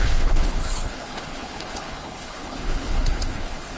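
A few faint, sharp clicks, near two seconds in and twice just after three seconds, over low bumps of movement at a desk microphone.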